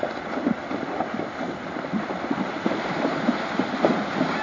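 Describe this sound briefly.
Horses' legs splashing through shallow river water as they trot and canter, an irregular churning of splashes that grows louder as they come closer.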